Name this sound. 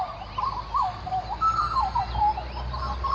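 butcherbird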